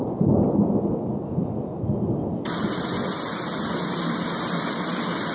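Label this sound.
toy car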